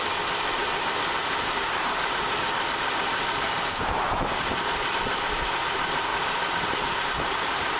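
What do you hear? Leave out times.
Steady engine, tyre and wind noise of a car travelling at speed, heard from the moving car.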